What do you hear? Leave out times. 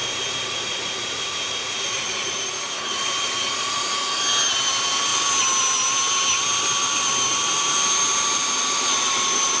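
Cordless hand drill driving a 1-inch carbide annular cutter through solid cast iron.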